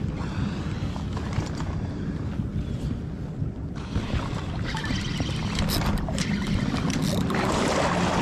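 Wind rumbling on an action camera's microphone at the water's edge, with a rushing hiss that swells louder over the last couple of seconds.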